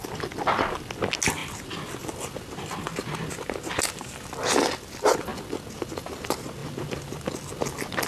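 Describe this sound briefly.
Close-miked biting and chewing of a mammoth bread, a large bun with a crumbly sugared crust and a creamy filling.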